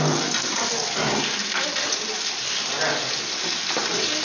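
Beef steak sizzling as it pan-sears in a hot pan: a steady hiss flecked with many small crackles.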